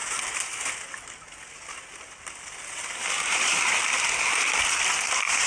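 Dry grass and stalks rustling and crackling, with many small crackles, growing louder from about halfway through.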